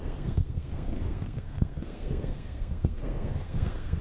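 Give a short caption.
Wind buffeting the microphone.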